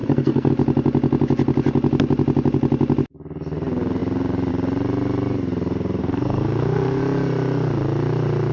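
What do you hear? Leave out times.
Yamaha MT-25's 250 cc parallel-twin engine running at a steady throttle while riding a gravel track.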